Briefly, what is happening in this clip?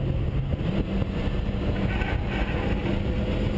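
Lotus Exige's four-cylinder engine heard from inside the cabin at track speed over steady tyre and wind noise, its pitch dipping under braking, climbing and falling again through the corners.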